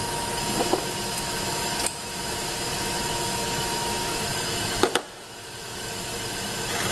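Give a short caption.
Milling machine spindle running at about 1,000 RPM while a solid-carbide fine-pitch roughing (corn cob) end mill takes light cuts along a metal workpiece.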